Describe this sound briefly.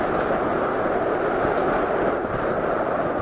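Wind buffeting the microphone on the deck of a sailing yacht under way, a loud steady rush mixed with the sea rushing past the hull.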